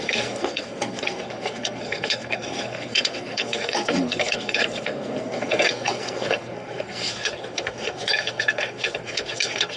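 Hand socket ratchet clicking in quick, irregular runs of ticks as bracket bolts are run in on the power steering pump and alternator bracket.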